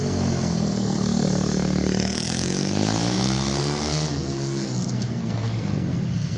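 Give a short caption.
Dirt-track motorcycle engine revving hard as it laps a dirt oval, its pitch repeatedly rising and falling as the rider accelerates and backs off for the turns.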